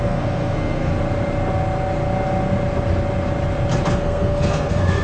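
Iyotetsu streetcar running along street track, heard from the cab: a steady low rumble with a constant hum, and a few sharp clicks in the last second and a half.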